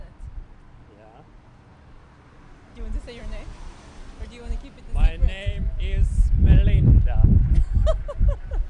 Columbus College of Arts & Design, walking two blocks south to get a sandwich
OH, USA